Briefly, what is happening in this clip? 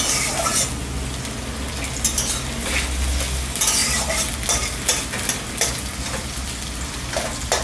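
Sliced onions sizzling as they fry in hot oil in a metal kadai. A metal spatula scrapes and clinks irregularly against the pan as the onions are stirred.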